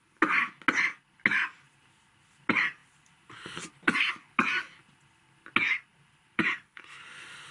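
A man coughing and clearing his throat in a string of about nine short, separate coughs. A softer, longer breath out follows near the end.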